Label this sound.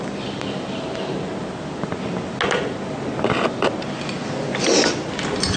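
footsteps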